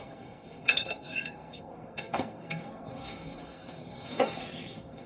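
Metal fork clinking and scraping against a plate: scattered sharp clicks, with a quick cluster of them about a second in and single louder clinks near the end.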